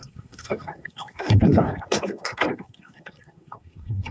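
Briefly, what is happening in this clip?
Sea water lapping and sloshing against a small fishing boat, with irregular low thumps and surges.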